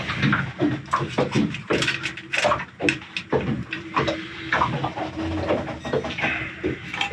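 Irregular knocks, clicks and clatter of rubber hoses and metal engine fittings being handled, over a steady low hum.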